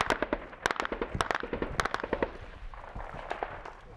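Small-arms gunfire in a firefight: a rapid, irregular run of sharp shots over the first two and a half seconds, then echoing rumble with a few fainter shots.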